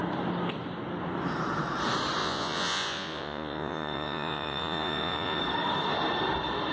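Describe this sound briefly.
Metro train departing a station.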